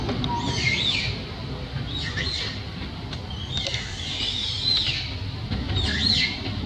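A few short, high chirping animal calls that rise and fall in pitch, over a steady low outdoor rumble.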